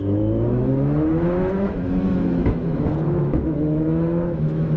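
Superbike engine pulling away and accelerating: the pitch climbs, drops at a gear change, climbs again through a second and a third gear change, then holds steady near the end.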